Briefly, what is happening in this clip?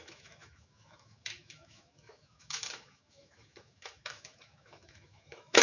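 Plastic clicks, taps and rustles of a crash-damaged motorcycle helmet being handled and its broken parts worked loose.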